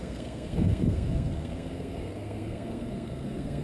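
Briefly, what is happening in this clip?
Car engines running close by in traffic, a low steady drone.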